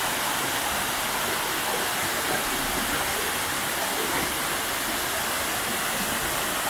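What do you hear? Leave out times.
Waterfall cascading over a rock step into a pool: a steady, unbroken rush of falling water.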